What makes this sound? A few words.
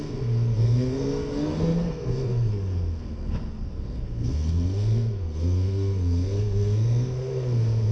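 truck engine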